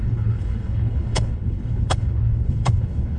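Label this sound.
clock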